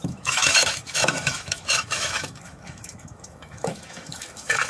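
Food being handled around a large metal cooking pot: a long stretch of rustling and scraping early on, then a few light knocks near the end.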